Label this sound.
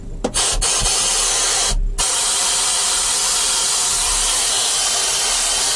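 hiss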